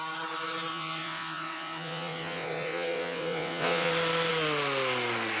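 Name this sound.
orbital sander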